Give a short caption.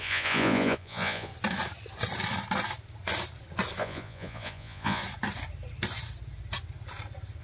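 Irregular clinks, scrapes and knocks of metal objects being handled.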